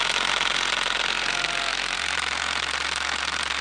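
DeWalt 18-volt cordless impact driver hammering steadily on a car wheel's lug nut through a socket adapter, failing to break it loose.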